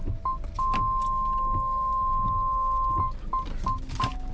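Camper van driving slowly on a wet lane in rain: a steady low rumble with scattered knocks and taps from rain and the sweeping windscreen wipers. Over it, a few steady high tones hold, break off and start again.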